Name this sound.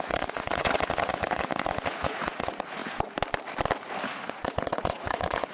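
firecracker string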